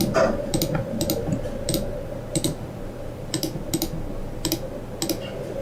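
Computer mouse button clicking a dozen or so times at uneven intervals, faint, as vertices are selected one by one. A faint steady hum sits underneath.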